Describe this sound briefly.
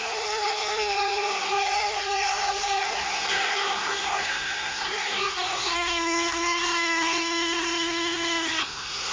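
Compact trim router running with a high whine as its bit cuts into oak. The pitch dips and wavers under load.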